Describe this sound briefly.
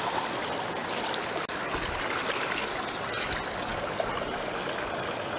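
Shallow river water running over and between rocks: a steady rushing wash of noise.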